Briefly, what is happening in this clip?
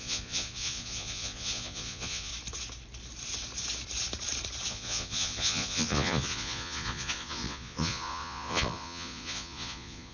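Stack of Topps Heritage baseball cards being flipped through by hand, card stock sliding and flicking against card stock in a run of small papery clicks.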